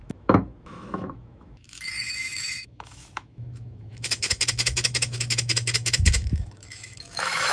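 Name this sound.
coffee grinder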